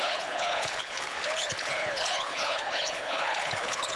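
Arena game sound on a hardwood basketball court: a basketball being dribbled, with several knocks, short sneaker squeaks and a steady crowd hum behind them.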